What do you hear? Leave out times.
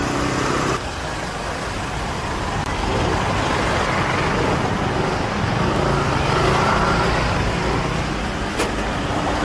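Street traffic: motor vehicle engines running.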